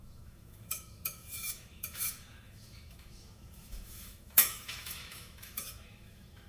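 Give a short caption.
A metal knife clinking and scraping against a stainless-steel frying pan as butter is wiped off it into the pan: a string of sharp taps and short scrapes.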